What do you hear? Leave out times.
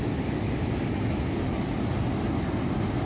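Floodwater from a full lake spilling over its surplus weir, a continuous rush of churning, falling water.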